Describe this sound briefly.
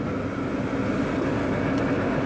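Car running, heard from inside the cabin: a steady engine hum with road noise, growing slightly louder.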